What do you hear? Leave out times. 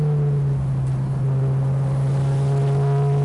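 Saloon racing car's engine running hard under load. Its pitch climbs slowly through each gear.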